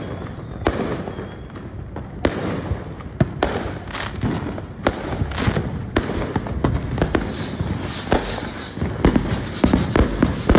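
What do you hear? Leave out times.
Consumer fireworks going off around a neighbourhood.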